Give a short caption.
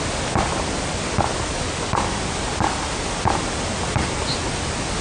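Basketball being dribbled on a hard court: nine separate bounces.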